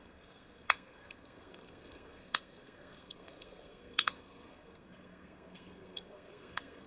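Raw chicken pieces dropping from a glass bowl into a ceramic bowl: about six short, sharp wet slaps and clicks at uneven intervals.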